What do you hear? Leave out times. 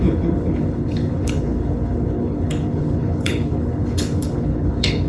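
A person eating seafood with their fingers close to the microphone: soft chewing with scattered short clicks and smacks, about eight in all, over a steady low hum.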